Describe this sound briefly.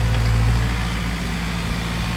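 Sany SY50U mini excavator's diesel engine running steadily while it digs out stumps and saplings, with a few sharp knocks from the bucket working.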